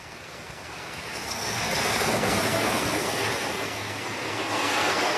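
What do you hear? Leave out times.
Steam train 3801, a NSW C38-class Pacific locomotive, and its carriages passing at speed, with the rush of the locomotive and the wheels running over the rails.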